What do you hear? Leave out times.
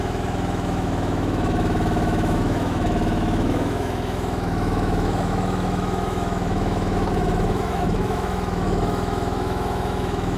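Briggs gas engine of a KYMRON XH14 mini excavator running steadily at part throttle while digging, its sound swelling and easing several times as the Parker hydraulic pump takes load.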